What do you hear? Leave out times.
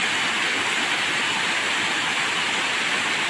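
Waterfall: water pouring steadily over stepped rock ledges, a loud even rush of white water.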